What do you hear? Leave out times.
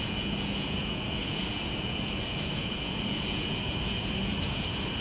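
Crickets calling in a steady, unbroken high-pitched chorus at a few different pitches.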